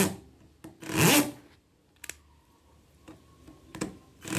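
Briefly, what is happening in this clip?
J.C.K Kawasaki 21V cordless drill driving a small screw into wood in short trigger bursts.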